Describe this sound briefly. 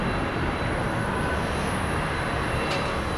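Jet engine roar of a Boeing 737 climbing out after takeoff. The roar fades steadily as the airliner pulls away.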